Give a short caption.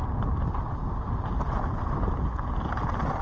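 Steady rush of wind over the microphone and tyre rumble from a bicycle riding down a steep descent.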